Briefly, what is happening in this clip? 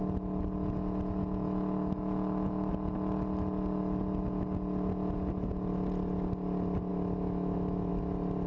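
Honda VFR800's V4 engine running at steady cruising revs, with wind buffeting on the microphone.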